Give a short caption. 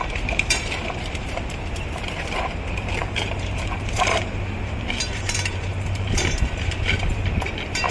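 Dogs eating from food bowls: irregular wet chewing and lapping clicks, with the occasional clink of a bowl on the paving. A steady low hum runs underneath.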